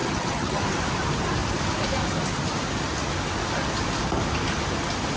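Split lobster halves sizzling on a hot grill, a steady hiss, with one sharp click a little past halfway.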